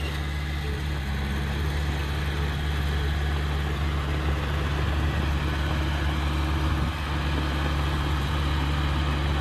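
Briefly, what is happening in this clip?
Heavy earthmoving machine's diesel engine running steadily at a constant low pitch.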